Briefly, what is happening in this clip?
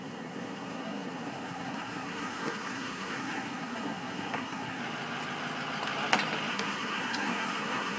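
The Ford E-450's 6.0 L Power Stroke diesel V8 idling steadily.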